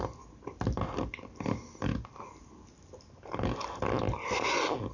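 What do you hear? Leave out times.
Close-up chewing and mouth sounds of a person eating rice in tomato sauce from a spoon, coming in four bursts with short pauses between.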